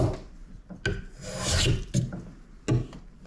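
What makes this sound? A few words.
hand plane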